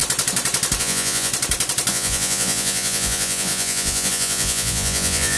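Hydraulic press pump running with a fast, even, machine-like pulsing while the ram presses down under load.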